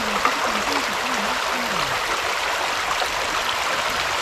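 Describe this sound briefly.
Small forest river flowing: a steady rush of water.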